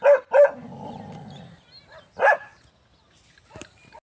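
Dog barking: two quick barks close together, then a single bark about two seconds later.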